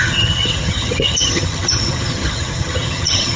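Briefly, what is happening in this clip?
Crow cawing in runs of three to six harsh calls.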